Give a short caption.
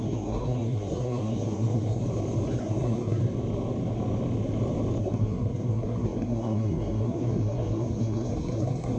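Steady wind rumble on a handlebar-mounted GoPro's microphone, with tyre noise from a bicycle rolling along a paved street.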